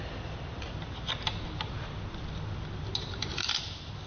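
Light clicks and taps of small metal fasteners and a carbon heel guard being handled and set in place on a motorcycle rearset bracket: a few single clicks about a second in, then a quick cluster of clicks a little past three seconds.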